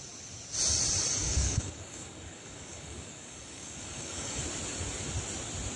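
Steady high-pitched drone of rainforest insects, with a loud hiss lasting about a second near the start.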